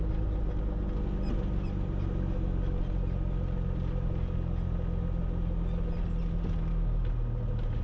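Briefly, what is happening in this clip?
Semi truck's diesel engine running while under way, with heavy road and wind noise.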